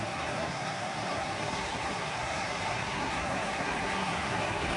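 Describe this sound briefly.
Diesel engine of a Renault lorry tractor unit running at low revs as it slowly tows a large fairground ride trailer past, growing gradually louder as it comes closer.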